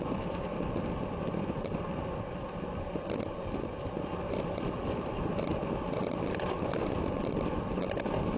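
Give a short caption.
Wind buffeting and road rumble picked up by an action camera mounted on a road bike riding at criterium pace over concrete pavement, with frequent sharp clicks and rattles throughout.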